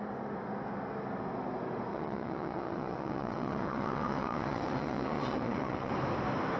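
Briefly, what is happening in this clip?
A motor vehicle on the road.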